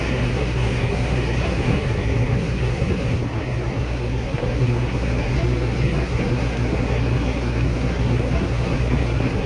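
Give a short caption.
Dredger pump machinery unloading sand from a barge, running with a steady low hum, over the constant rush of a high-pressure water jet washing the sand toward the suction pipe.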